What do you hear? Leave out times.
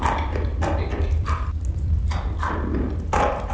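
Close-up chewing of dry chalk.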